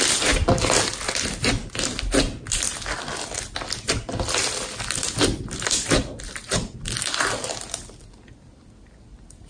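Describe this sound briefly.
Glittery slime squished and pressed by hand, giving a dense run of sticky crackles and small pops.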